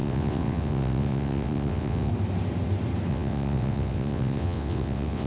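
Steady low running noise inside the passenger car of an EP2D electric train, easing off slightly as the train slows into a station.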